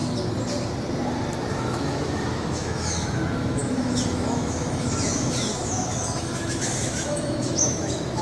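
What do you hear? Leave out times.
Birds chirping in the tropical forest: many short, high calls that fall in pitch, repeated throughout, over a faint murmur of distant voices.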